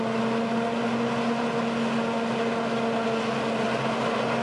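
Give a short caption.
Claas Jaguar 970 self-propelled forage harvester chopping maize, with a steady machine drone carrying a held whine whose pitch wavers slightly, and a tractor hauling a silage dumper trailer running alongside it.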